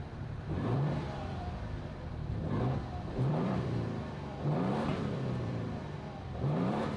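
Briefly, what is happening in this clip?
2024 Toyota Tundra Limited's twin-turbo V6 heard at its stock single tailpipe, idling and revved in about six short blips, each climbing quickly and falling back to idle.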